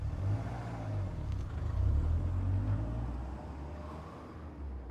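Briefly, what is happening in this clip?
Car doors opening and shutting over a car engine running low.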